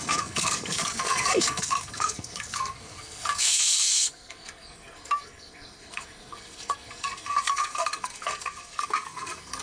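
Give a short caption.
Light metallic chinking and jingling of armour and gear on people moving about, many small clicks and rattles.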